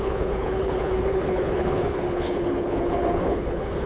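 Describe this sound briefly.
Tokyo Metro 02 series subway car with Toshiba IGBT-VVVF traction control, heard running from inside the car: a whine from the traction equipment over the rumble of the wheels on the rails.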